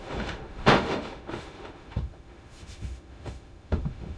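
Handling noises: one sharp thump about half a second in, then a few lighter knocks and bumps.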